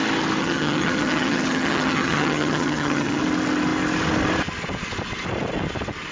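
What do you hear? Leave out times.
Babetta moped's small two-stroke engine running under way on a rough dirt track, its pitch wavering a little over a wide rushing noise.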